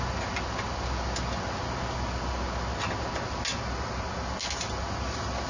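Sparse, sharp metallic clicks from a hand tool working the bolts of a lawn mower engine's sheet-metal shroud, with two louder clinks about three and a half and four and a half seconds in, over a steady low hum.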